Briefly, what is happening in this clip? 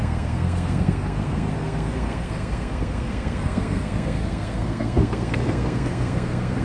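Road traffic in a jam on a multi-lane highway: cars idling and creeping along in a steady low rumble.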